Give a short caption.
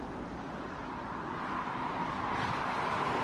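Boeing 737-800's twin CFM56-7B turbofan engines at takeoff power: a steady rushing jet noise as the airliner rolls through spray on a wet runway, lifts off and climbs away.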